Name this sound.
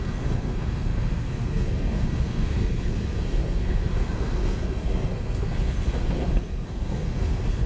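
freight train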